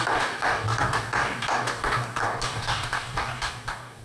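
Sparse applause from a small group: a few people clapping unevenly, thinning out and stopping near the end.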